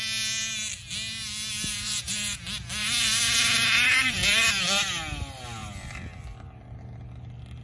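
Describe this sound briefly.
Large-scale RC car's RCMax gasoline two-stroke engine buzzing as it is driven, revving up and down over and over.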